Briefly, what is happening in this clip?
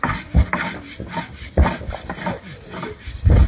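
Irregular light knocks, taps and rubbing, as of objects being handled in a small room.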